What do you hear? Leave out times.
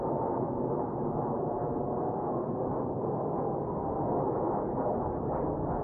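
Six Kawasaki T-4 jet trainers flying overhead in formation: a loud, steady rush of jet engine noise.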